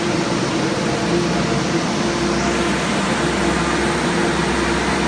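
Heavy-duty alternator/starter test stand running, a steady mechanical whir with a constant hum; a deeper low hum comes in about two seconds in.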